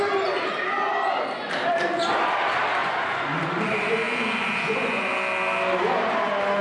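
Live basketball game sound in a gym: a ball dribbled on the hardwood court with a few sharp strikes, under steady shouting voices. A high steady tone holds for about two seconds midway.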